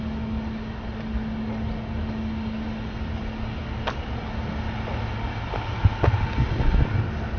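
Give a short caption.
Steady low rumble and hum of motor traffic.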